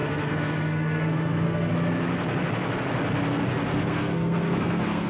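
Propeller aircraft engines droning overhead, with slow gliding shifts in pitch as the planes pass. A louder burst of noise comes in near the end.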